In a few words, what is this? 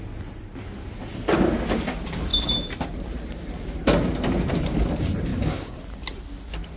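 elevator door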